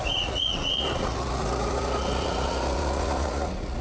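Yamaha R15 V4's 155 cc single-cylinder engine pulling away and accelerating, its note rising over the second half, with wind rush on the bike-mounted microphone. Three short high beeps sound in the first second.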